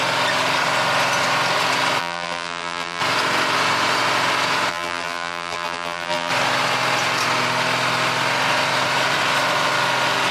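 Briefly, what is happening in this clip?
Old truck's engine running steadily at low speed, heard from inside the cab as the truck moves slowly, its pitch shifting slightly now and then.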